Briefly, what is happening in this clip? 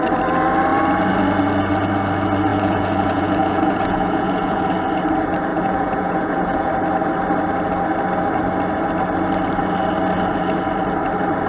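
Motorcycle engine running as the bike rides along, heard through the bike-mounted camera.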